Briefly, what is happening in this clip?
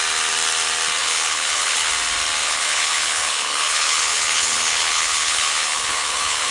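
Cordless hammer drill boring into concrete at a railing post's base plate, running steadily at a constant pitch.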